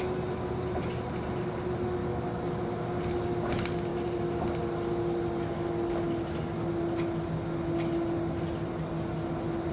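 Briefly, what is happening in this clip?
Mercedes-Benz O405GN articulated city bus under way: engine and drivetrain drone with a steady whine. The pitch rises.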